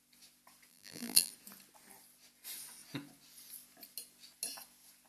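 Metal fork clinking and scraping on a plate as diced zucchini is scooped up, in a few sharp clinks, the loudest about one and a half seconds in.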